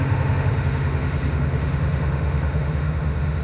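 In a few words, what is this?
train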